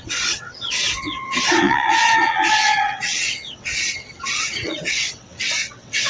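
Aerosol spray-paint can hissing in short repeated bursts, about two a second, as paint is dusted onto a car bumper. Birds chirp, and a chicken gives one drawn-out call a couple of seconds in.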